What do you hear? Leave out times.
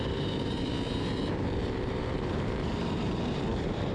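Yamaha YZ125 two-stroke dirt bike engine running on the road.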